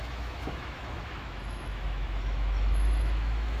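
Diesel fuel pump running as it dispenses into a truck's tank: a steady low hum with a rushing haze over it, growing a little louder after the first second.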